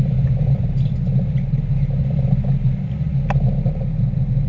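Sportfishing boat's engines running, a steady low drone, with two sharp clicks, one near the start and one about three and a half seconds in.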